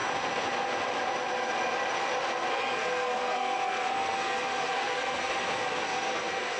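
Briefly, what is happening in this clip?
Trenitalia regional passenger train passing close by.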